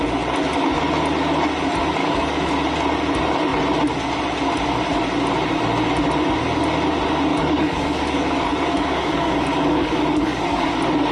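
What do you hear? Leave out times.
Electric countertop blender running steadily at high speed, blending ice into a frozen drink.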